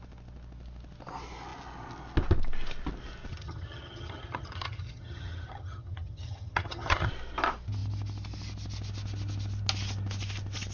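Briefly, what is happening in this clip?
Stiff bristle brush scrubbing the wet turret tailstock casting and its bevel gears in quick back-and-forth rubbing strokes.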